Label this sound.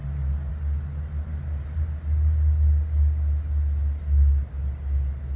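engine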